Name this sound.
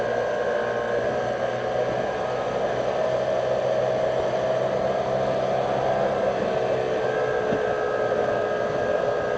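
outboard motor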